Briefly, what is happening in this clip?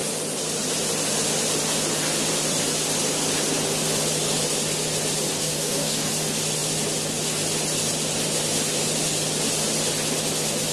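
Yanmar RHS40DL brown rice husker running steadily: an even machine hum with a wide hiss over it, unchanging throughout.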